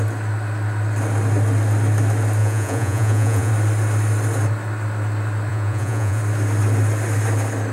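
Boxford metal lathe running with a steady low motor hum while a carbide insert tool takes a facing cut across the end of a spinning metal part. A higher hiss comes and goes several times.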